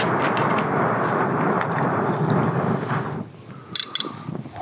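A person blowing a long, steady breath onto a small campfire to liven the flames; the blowing stops about three seconds in, followed by a few light clicks.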